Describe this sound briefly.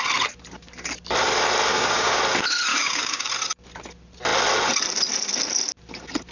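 Mini metal lathe running with a twist drill from the tailstock chuck boring into a spinning heavy mild steel workpiece, making a steady drilling noise.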